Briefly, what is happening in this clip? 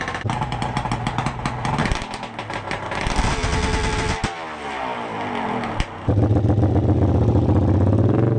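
Drag bike engine revving hard.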